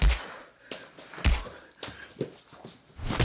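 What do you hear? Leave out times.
Heavy thuds of blows in a staged beating with a wooden baseball bat.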